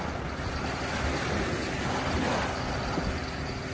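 Small waves breaking and washing up on a sandy shore in gentle swells, with wind rumbling on the microphone.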